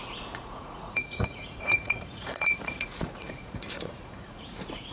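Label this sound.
forge, glass jar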